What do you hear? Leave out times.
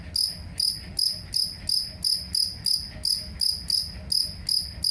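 Male two-spotted field cricket (jangkrik kalung) chirping.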